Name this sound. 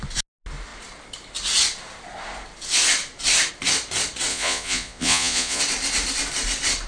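wire brush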